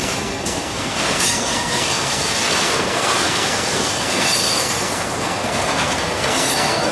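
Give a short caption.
Freight train rolling past on the adjacent track: a steady rumble of wheels on rail with occasional clacks, and intermittent high-pitched wheel squeals.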